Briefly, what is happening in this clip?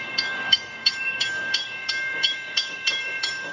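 Viscose Company 0-4-0 steam locomotive No. 6 approaching with a steady, evenly repeating beat.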